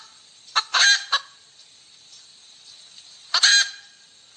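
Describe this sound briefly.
Hen cackling.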